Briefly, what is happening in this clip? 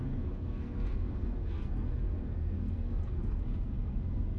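Nissan Patrol Y60 off-road vehicle driving over rough terrain: a steady low engine drone.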